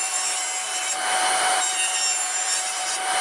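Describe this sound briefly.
Table saw running, its blade cutting into the bottom ends of turned wooden chair legs in repeated passes, with spells of the blade spinning free between cuts. The passes widen a slot in each leg to the rocker's thickness.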